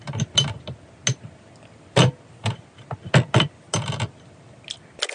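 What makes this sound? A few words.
object handling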